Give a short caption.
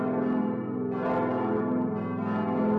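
Full peal of several church bells swinging together, their strikes overlapping in a continuous, unbroken clangour, played from a computer bell simulator.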